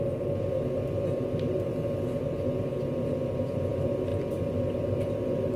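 Steady low hum in the room, with a small sharp click near the end as the new takedown lever snaps into the SD40VE's polymer pistol frame.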